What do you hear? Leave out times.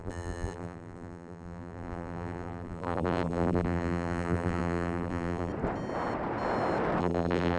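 Airflow buffeting an action camera's microphone in paraglider flight.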